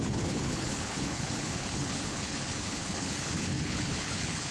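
Thunderstorm: steady rain hissing under a low rumble of thunder that eases off after about a second and a half.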